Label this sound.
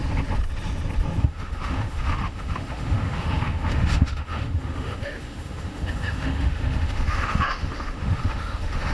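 wind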